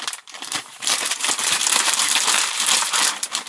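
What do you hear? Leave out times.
Plastic zip-top bag crinkling continuously as the minced meat inside is squeezed and kneaded by hand.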